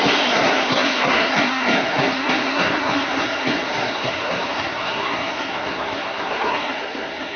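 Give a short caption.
Seibu New 2000 series electric train pulling away.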